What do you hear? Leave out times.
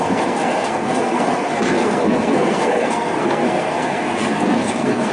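Passenger train carriage running on the rails, heard inside a sleeper compartment: a steady rumble with occasional sharp clicks and knocks.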